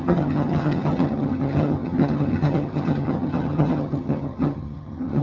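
Beko WTK104121W front-loading washing machine in its main wash, the drum turning a wet load of towels: water sloshing and the load thudding over and over, dying away about four and a half seconds in as the drum stops.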